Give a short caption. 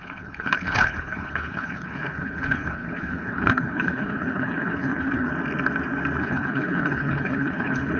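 Wheels of a dog-pulled mushing rig rolling over a tarmac path: a steady rumbling hiss with scattered knocks from bumps.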